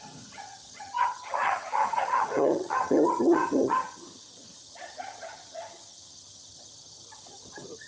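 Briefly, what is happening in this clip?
Young Canary dog (Presa Canario) puppies whining and yelping in a rapid string of short, high cries.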